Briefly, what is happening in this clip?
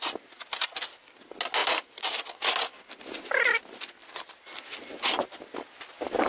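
Bosch jigsaw with a metal-cutting blade running and cutting through a painted sheet-steel shelf.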